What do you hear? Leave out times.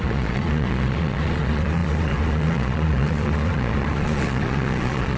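Steady low rumble of street traffic, with a car engine as an SUV drives slowly by.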